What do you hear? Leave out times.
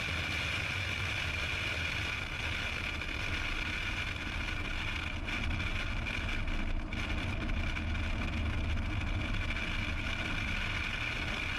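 2008 Ford Mustang Bullitt's 4.6-litre V8 running at an even, steady pitch, with road and wind noise from the moving car.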